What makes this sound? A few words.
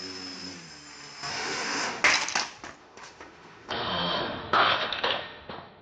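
drone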